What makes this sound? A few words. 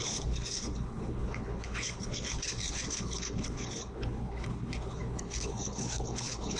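knife scraping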